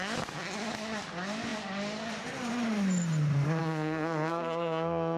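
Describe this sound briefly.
Rally car engines revving hard through the gears as the cars pass, the pitch climbing and dropping at each gear change; several passes are cut together, including a Peugeot 208 and a Citroën C4 WRC.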